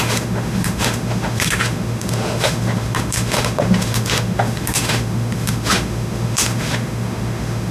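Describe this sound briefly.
Hands kneading and squeezing a lump of glossy slime mixed with eyeshadow, giving irregular sharp clicks and pops as air pockets in it burst.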